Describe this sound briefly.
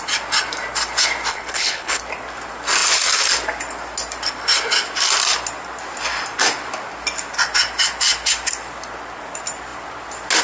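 A potato being peeled by hand, with the blade scraping off the skin in short, quick strokes that come in runs with brief pauses between them.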